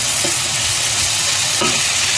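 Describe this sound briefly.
Onion-tomato masala sizzling softly in a frying pan as fried jackfruit pieces are tipped in from a steel plate and stirred with a wooden spatula.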